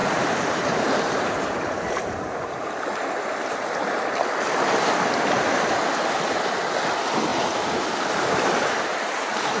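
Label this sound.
ocean waves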